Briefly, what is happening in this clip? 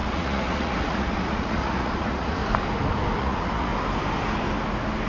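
Steady street traffic noise from passing cars.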